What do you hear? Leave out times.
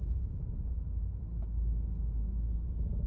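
Steady low rumble of a car's engine and tyres on the road, heard from inside the cabin while driving in highway traffic.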